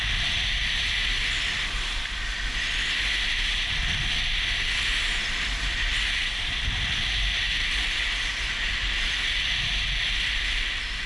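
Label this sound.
snowboard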